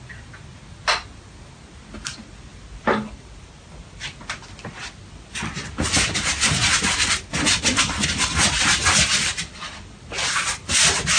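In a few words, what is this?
paintbrush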